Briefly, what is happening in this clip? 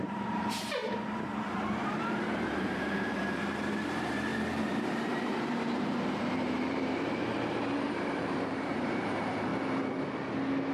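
Orion V CNG transit bus with a Detroit Diesel Series 50G engine and Allison B400R transmission pulling away and accelerating.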